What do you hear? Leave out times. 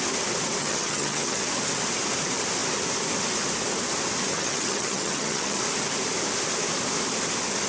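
Rocky mountain stream rushing and splashing over boulders in small cascades: a steady, even, hissing rush of water.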